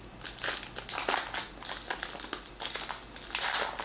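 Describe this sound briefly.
Wrapper of a Topps Fire baseball card pack crinkling and tearing as it is opened by hand.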